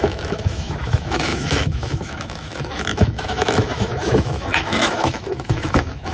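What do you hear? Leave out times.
Inflated latex modelling balloons handled and rubbed together as they are twisted and tied, with irregular sharp clicks and crinkling noises.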